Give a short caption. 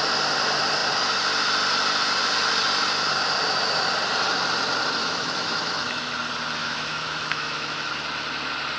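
Aerobatic biplane's piston engine and propeller running, heard from the cockpit over rushing air.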